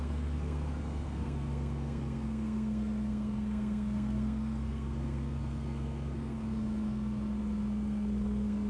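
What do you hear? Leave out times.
Bearhawk bushplane's piston engine and propeller heard inside the cockpit, running steadily with small shifts in pitch as the power is adjusted.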